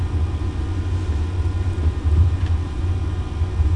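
Steady low rumble of background noise, with no change or distinct events through the pause.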